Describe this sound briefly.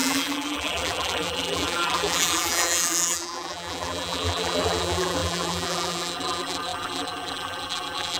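Table saw running and ripping pallet-wood boards along the fence. A long cutting hiss sits over the motor's hum, and the hum's pitch sags under load and recovers.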